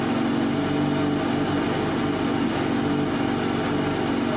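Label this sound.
motorcycle engine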